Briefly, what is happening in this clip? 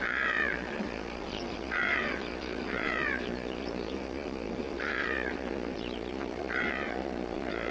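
Crows cawing.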